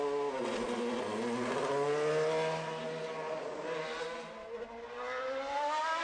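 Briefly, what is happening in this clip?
Formula One car engine at high revs.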